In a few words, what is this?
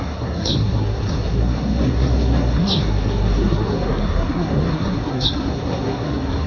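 bird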